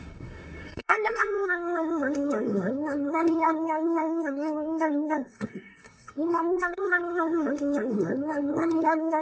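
A cat's long, drawn-out, wavering yowl as it licks at an ice cream cone. It comes twice, each lasting about four and a half seconds, with a short break between.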